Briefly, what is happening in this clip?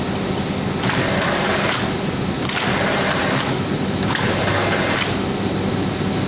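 Flatbed fabric screen-printing machine running with a steady mechanical hum while its dye-coated screen frame is raised.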